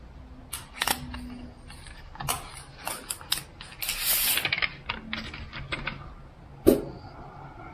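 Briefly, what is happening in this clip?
Paper packaging sleeve rustling and sliding off a TV remote control, with small clicks and taps of handling.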